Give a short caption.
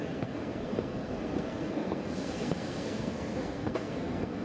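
A metro station escalator running during a ride down, a steady mechanical rumble and rattle.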